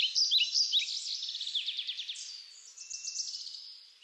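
A songbird singing: loud, sharp, repeated falling notes, about five a second, give way about a second in to a quieter, rapid trill, and the loud repeated notes start again near the end.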